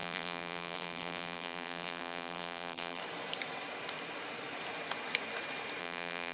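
Small campfire of twigs and dry grass crackling: scattered sharp pops at irregular intervals over a steady hiss.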